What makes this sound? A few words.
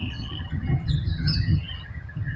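wind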